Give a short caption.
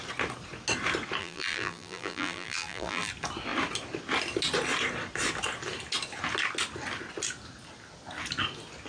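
Chopsticks clicking and scraping against a pan and plates during a meal.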